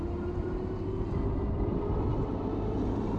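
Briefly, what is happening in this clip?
Electric hub motor of a Juiced HyperScrambler 2 e-bike whining under power, the whine climbing in pitch several times as the bike speeds up. A steady rushing noise runs beneath it.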